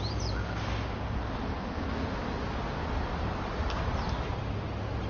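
City outdoor ambience: a steady low rumble of distant traffic, with a few short bird chirps near the start and again about four seconds in.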